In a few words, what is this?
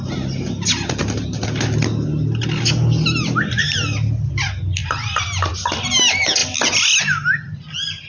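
parakeet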